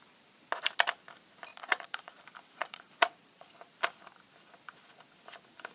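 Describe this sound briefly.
Small precision screwdriver clicking and scraping in the screws of a plastic Amecal ST-9927T multimeter case as they are undone, with light handling knocks of the meter.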